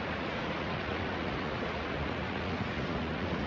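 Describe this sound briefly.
Loud, steady rush of a surging torrent of water.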